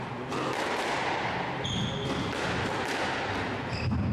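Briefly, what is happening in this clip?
Squash ball being struck by rackets and knocking off the court walls during play, several separate knocks spread through. A couple of short high squeaks of shoes on the court floor come in between.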